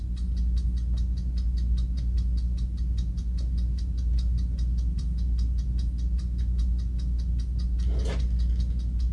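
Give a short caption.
German-made hand-wound mechanical clock in a porcelain case, ticking fast and evenly as its movement runs.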